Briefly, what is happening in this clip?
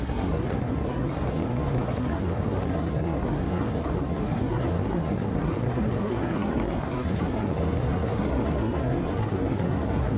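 Motorcycle cruising at a steady highway speed: a constant rush of wind over the microphone, with engine and tyre noise blended into it.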